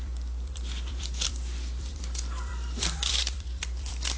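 Steady low hum, with scattered small clicks and a short rustle about three seconds in as a small card or paper is handled.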